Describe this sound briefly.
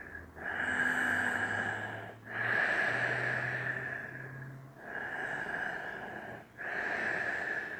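A man breathing slowly and audibly while holding a yoga bridge pose.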